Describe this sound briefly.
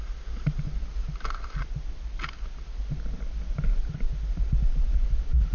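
Steady low rumble of wind buffeting and a snowboard running over packed snow, picked up by a GoPro's microphone, with scattered thuds and a few sharp knocks.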